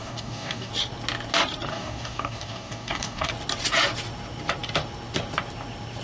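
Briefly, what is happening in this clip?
Metal bar clamps being set and tightened on a glued-up wooden panel: irregular clicks, knocks and metallic clinks, with some rubbing, over a faint steady hum.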